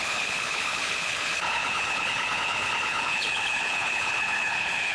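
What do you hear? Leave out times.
Power drill with a hole saw cutting the vent hole through the boat's plywood side: a steady motor whine whose pitch sags briefly under load.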